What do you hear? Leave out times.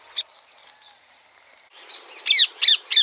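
Rose-ringed parakeets calling: shrill, rapid screeches in bursts. Between the bursts are quieter stretches with a steady high whine.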